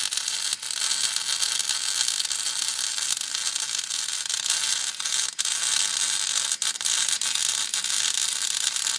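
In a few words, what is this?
MIG welder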